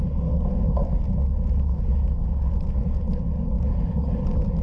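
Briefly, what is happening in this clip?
Wind rumbling steadily on the microphone of a camera riding along on an off-road bicycle, with scattered short clicks and rattles.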